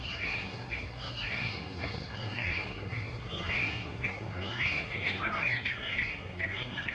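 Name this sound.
magpie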